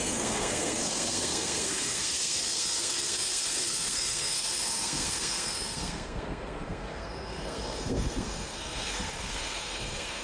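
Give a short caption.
Long CN freight train rolling past, its steel wheels squealing in thin high tones over the steady rumble of the cars.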